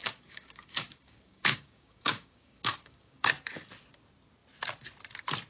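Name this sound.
slime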